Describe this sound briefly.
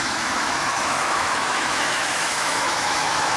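Jet airliners on a rain-soaked runway: a steady rush of jet engine noise and water spray.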